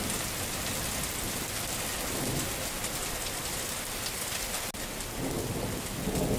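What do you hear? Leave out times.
Steady rain hissing, with rolling rumbles of thunder swelling and fading several times.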